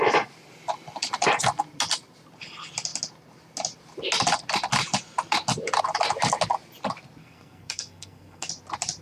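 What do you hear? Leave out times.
Typing on a computer keyboard.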